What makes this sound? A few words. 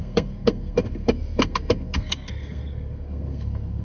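turn signal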